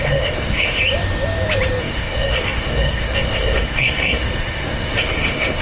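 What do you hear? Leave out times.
Wild birds calling outdoors at sunrise.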